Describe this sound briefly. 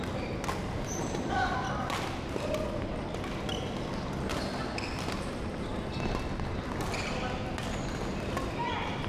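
Badminton play on a wooden court floor: repeated sharp racket strikes on the shuttlecock and short high shoe squeaks, scattered irregularly, over distant voices that carry through the large hall.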